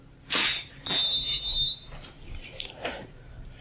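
A short burst of noise, then a high-pitched steady whine lasting just under a second, typical of a speedlight flash recharging after it fires, followed by a few faint clicks.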